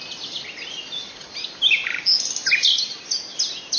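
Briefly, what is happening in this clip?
Songbirds singing: repeated phrases of rapid, high chirps and trills.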